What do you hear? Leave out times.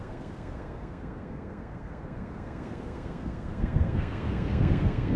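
Sea surf washing onto a shore, mixed with wind buffeting the microphone.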